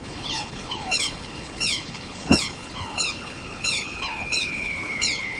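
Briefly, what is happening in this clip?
Sea ambience fading in.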